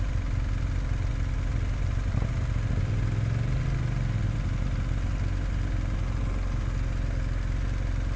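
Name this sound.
motorcycle engine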